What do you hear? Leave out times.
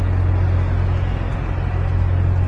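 Steady low rumble of city traffic with a constant low hum underneath.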